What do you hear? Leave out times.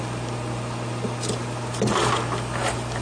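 A few short, sharp clicks and knocks.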